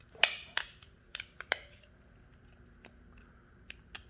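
Plastic battery cover of a Sony Ericsson W580i phone clicking as it is pressed and slid onto the back of the handset: a handful of sharp clicks in the first two seconds, then a faint one near the end. The cover has a tab broken off, so it does not latch properly.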